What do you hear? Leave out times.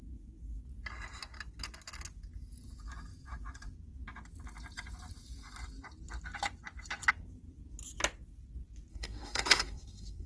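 Handling sounds of a plastic syringe and the small tin-plate parts of a toy steam locomotive: scattered light clicks, clinks and rustles.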